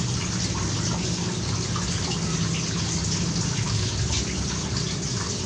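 Steady background hiss like running water, with a low hum underneath. Faint rustling and light ticks come from a cloth fishing-rod sleeve being handled.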